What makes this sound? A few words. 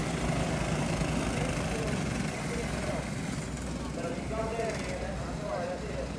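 go-kart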